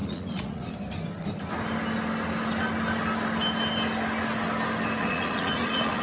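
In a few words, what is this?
boring machine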